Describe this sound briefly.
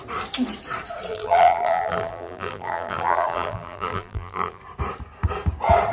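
Rottweiler barking and vocalising in a run of drawn-out, pitch-bending calls.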